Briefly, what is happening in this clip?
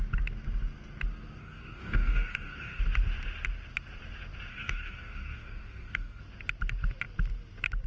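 Polaris Sportsman 850 ATV's engine running on the move, its pitch rising and falling as the throttle is worked. Wind buffets the helmet-mounted microphone, and gravel and bumps on the rocky trail make frequent sharp knocks and rattles.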